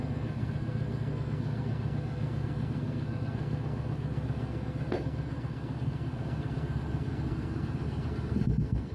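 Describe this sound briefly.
Beko WTK104121W front-loading washing machine's drum turning with a steady motor hum as it tries to even out an overloaded, unbalanced load before an intermediate spin.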